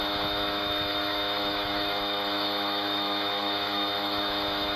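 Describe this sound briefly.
RC model boat's motor whining steadily, heard from on board over a constant hiss.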